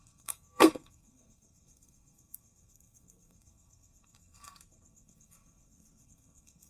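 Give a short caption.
Small steel bolts clicking together in a hand as they are picked out and started into an oil pump housing.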